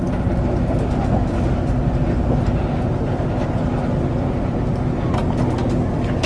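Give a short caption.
A vehicle engine idling steadily, with scattered light knocks and clanks over it.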